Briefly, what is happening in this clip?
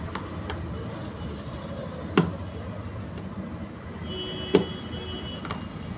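Small screwdriver turning the screw of a plastic toy remote's battery cover: a few faint, sharp plastic clicks.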